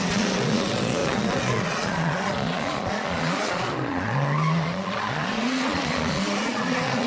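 Rally car engines revving hard, the pitch climbing and falling back several times as the cars accelerate and lift off, over a steady rushing noise.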